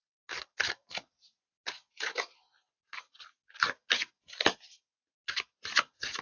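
A deck of tarot cards being shuffled by hand to draw a clarifying card: a run of short, irregular card snaps and slaps, two or three a second.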